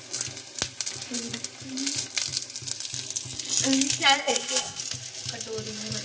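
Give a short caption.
Peanuts roasting in an iron kadhai, stirred and scraped with a metal slotted spoon: a steady sizzling hiss with scraping and rattling of the nuts against the pan.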